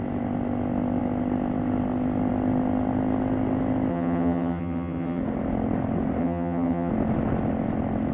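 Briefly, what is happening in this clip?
Honda CRF250L's single-cylinder four-stroke engine running at a steady cruise, heard from the rider's seat with tyre and road noise from the gravel underneath.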